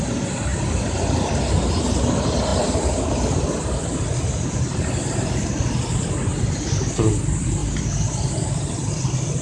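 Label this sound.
vehicle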